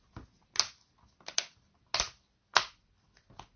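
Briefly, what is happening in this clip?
Irregular sharp plastic clicks and snaps from the clips of a Samsung Galaxy Tab A T295 tablet's housing. A few faint ones come first.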